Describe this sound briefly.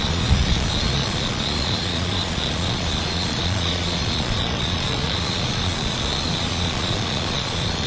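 Crickets chirping in a steady, pulsing rhythm under a thunderstorm.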